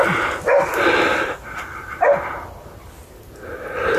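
Hunting dog barking: three short barks, two in quick succession and a third about a second and a half later.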